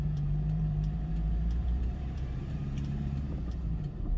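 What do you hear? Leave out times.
Car engine and road rumble while driving in city traffic.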